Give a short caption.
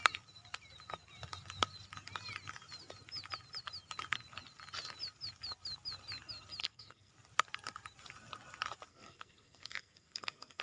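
Animal calls over frequent scattered clicks and crackles.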